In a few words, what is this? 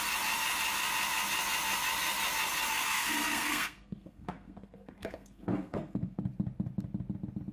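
cordless drill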